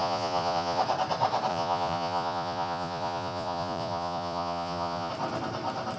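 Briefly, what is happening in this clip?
Model steam locomotive with a train of tank cars running along the track: a steady mechanical whirring with a rapid, even pulsing. It fades gradually as the train draws away.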